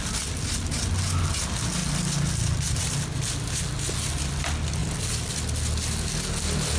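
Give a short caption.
Soft crinkling and scratching as plastic-gloved hands work black dye through wet goat hair with a plastic comb.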